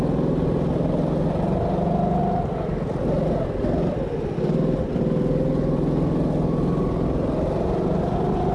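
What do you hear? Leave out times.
Go-kart engine running at varying throttle.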